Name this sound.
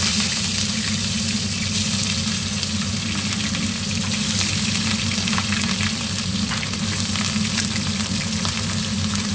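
frying meat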